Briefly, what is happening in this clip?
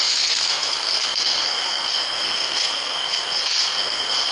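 Night insects, most likely crickets, trilling steadily in two continuous high-pitched tones, one of them pulsing.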